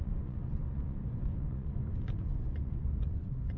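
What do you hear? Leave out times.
Ford Mustang GT's 5.0 V8 running while cruising, heard from inside the cabin as a steady low rumble.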